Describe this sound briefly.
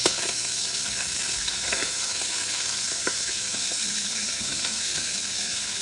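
Chicken pieces frying in hot fat in an enameled cast iron Dutch oven, a steady sizzle being browned.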